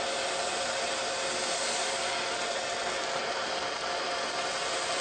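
Oxy-gas torch flame burning with a steady hiss while it heats a ceramic melting dish.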